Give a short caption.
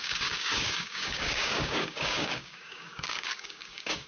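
Plastic packaging crinkling and rustling by hand, with scattered sharp clicks and taps, as small plastic course cones are taken out of their bag.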